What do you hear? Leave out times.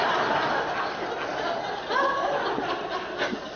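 Congregation laughing.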